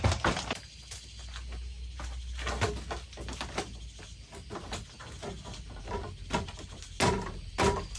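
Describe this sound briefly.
Irregular knocks and clicks.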